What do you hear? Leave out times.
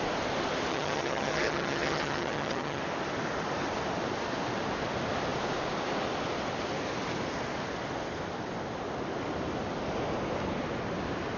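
Ocean surf breaking and washing up the beach: a continuous rush of waves that swells louder several times as bigger waves break.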